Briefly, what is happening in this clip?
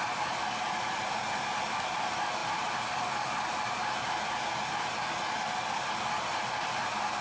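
Handheld hair dryer running steadily, a continuous rush of air with a faint motor whine, drying wet chalk paste on a silkscreen transfer.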